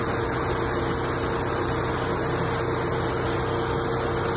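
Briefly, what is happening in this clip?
Wood-Mizer LT28 portable band sawmill running steadily as the sawhead makes a cutting pass along a log: a steady engine hum with an even hiss of the band blade over it.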